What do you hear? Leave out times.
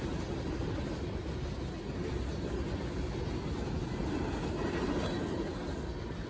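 Freight train of covered hopper cars rolling past close by at speed: steel wheels running on the rails in a steady, loud noise.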